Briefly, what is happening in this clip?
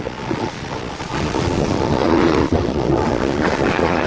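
Wind rushing over the microphone of a moving skier, mixed with skis scraping over packed snow, the rush swelling several times.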